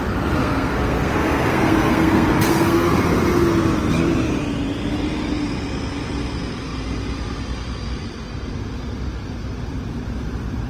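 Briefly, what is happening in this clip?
Heavy diesel dump truck running.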